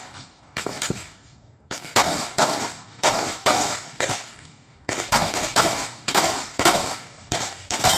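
Handgun shots fired rapidly, mostly in quick pairs, in strings broken by short pauses: a lull about a second in and another a little before the middle.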